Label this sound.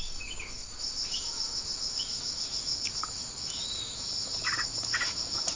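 insects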